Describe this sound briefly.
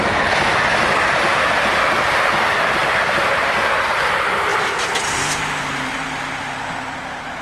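Stadler FLIRT electric multiple unit passing the level crossing.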